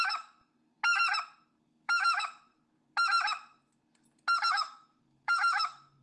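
Specklebelly goose call blown in the basic three-note 'tee-hee-hee' pattern, seven times at about one a second. Each call starts hardest on the first note and steps down lighter through the next two, imitating a white-fronted goose.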